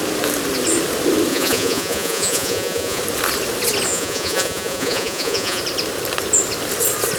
Soundscapes > Nature
Horse Grazing and Snorting
Horse grazing on grass in a small field. The horse can be heard 'snorting' in the second half of the recording. Birds can be heard, including a common woodpigeon flying past as well as calling. Warm sunny day in the high 20s Celsius with some light wind blowing through adjacent trees and bushes. Recorded with a Zoom F6 and Clippy mic in a parabolic reflector.
grazing, horse, horse-grazing, snorting, ZoomF6